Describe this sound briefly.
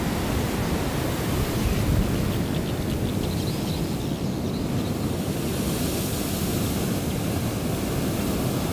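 Bono tidal bore on the Kampar River surging upstream and spilling over the riverbank.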